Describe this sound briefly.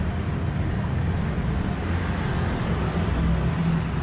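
City street traffic.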